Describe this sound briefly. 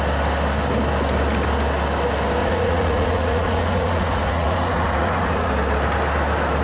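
Bobcat T300 compact track loader's diesel engine running steadily as the machine drives about.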